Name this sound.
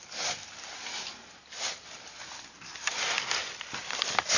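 footsteps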